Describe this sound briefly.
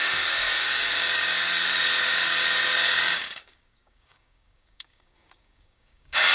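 Cordless battery-powered pressure washer's pump running with a steady whine and the hiss of the water jet through a turbo nozzle.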